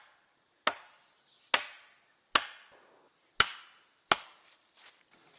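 A hatchet pounding a wooden stake into the ground: seven sharp wooden knocks, evenly spaced at a little under one a second, then only faint small sounds in the last second or so.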